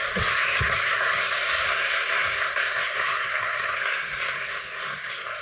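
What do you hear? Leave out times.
Audience applauding.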